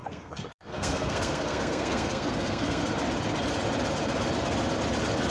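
ČSD class T478.1 "Bardotka" diesel-electric locomotive drawing slowly into a platform with a passenger train, its engine and running gear rumbling and growing steadily louder as it approaches. A sound break about half a second in comes before it.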